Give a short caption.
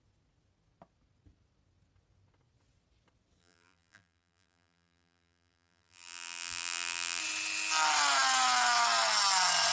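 Flexible-shaft rotary tool grinding a hole in a PVC disc.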